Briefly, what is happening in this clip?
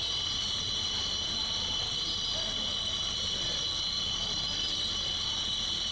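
Steady high-pitched chorus of night insects, unchanging throughout, over a low, even rumble.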